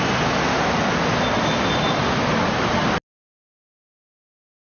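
Steady city traffic noise, the engines and tyres of buses, jeepneys, cars and motorcycles at a busy intersection, that cuts off abruptly about three seconds in, leaving dead silence.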